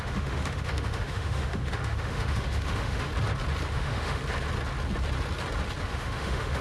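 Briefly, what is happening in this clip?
Car driving on a wet road in heavy rain, heard from inside the cabin: a steady low road rumble with the hiss of tyres on wet tarmac and rain on the windscreen.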